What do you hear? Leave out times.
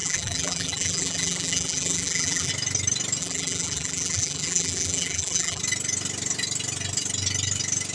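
Engine of a motorized outrigger boat (bangka) running steadily under way, a continuous low drone with a hiss of water and air over it.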